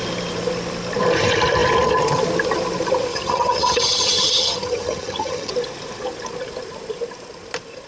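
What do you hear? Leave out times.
Breathing through a scuba regulator underwater.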